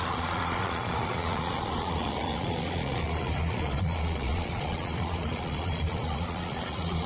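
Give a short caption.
Steady outdoor background hiss, with a few soft low thumps.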